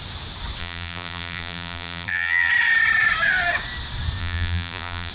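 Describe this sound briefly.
Gamecocks crowing.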